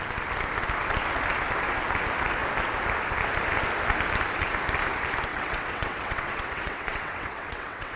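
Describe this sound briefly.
Audience applauding.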